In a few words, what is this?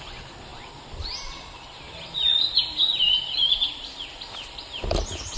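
bird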